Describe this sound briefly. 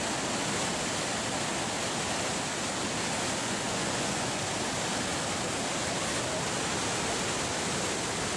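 River waterfall and whitewater rapids pouring over rock ledges: a loud, steady rush of crashing water.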